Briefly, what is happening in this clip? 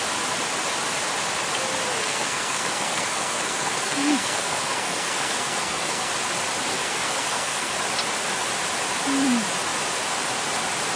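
Steady rush of river water running over rocks, with three or four brief, falling hummed voice sounds spread through it.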